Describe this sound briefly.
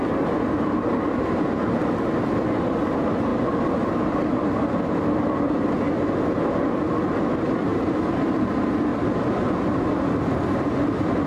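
Tandy Center Subway's rebuilt PCC streetcar running steadily along its track, heard from on board: an even rumble of wheels on rail with a faint steady whine.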